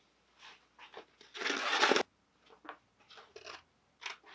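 Scissors cutting a stencil sheet, with the paper rustling: a longer, louder crinkling cut about one and a half seconds in, then a run of short snips.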